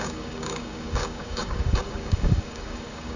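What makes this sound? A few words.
plastic shroud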